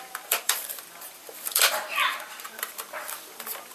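Sharp plastic clicks and clacks of an airsoft gun being handled, a handful of separate knocks with the loudest a little under two seconds in.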